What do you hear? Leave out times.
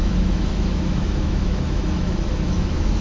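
Optare Solo M950 bus heard from inside the cabin while driving: a steady low engine and road drone.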